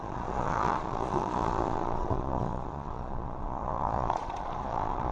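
Indoor ice rink ambience during hockey play: a steady echoing hum with skates scraping on the ice, a little louder about a second in. A few faint clacks come about four seconds in and near the end.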